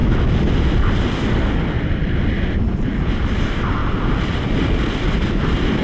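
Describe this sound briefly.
Wind rushing over an action camera's microphone on a selfie stick, from the airflow of a tandem paraglider in flight: a loud, steady rush with small gusts.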